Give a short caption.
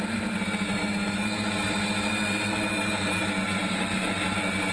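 F450 quadcopter's electric motors and propellers whirring steadily, heard from its onboard camera.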